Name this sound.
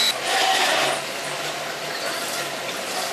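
pressure washer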